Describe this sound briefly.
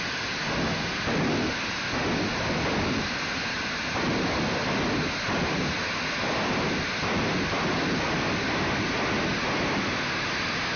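Turbine engine of a jet dragster running loud.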